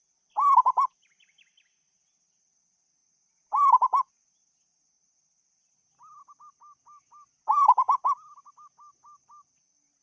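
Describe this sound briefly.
Zebra dove (perkutut) cooing.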